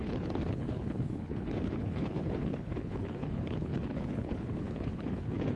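Wind buffeting the microphone as a steady low rumble, with the wash of breaking sea surf beneath it.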